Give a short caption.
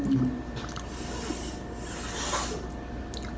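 Close-up eating sounds: wet mouth clicks and lip smacks as fingers are licked.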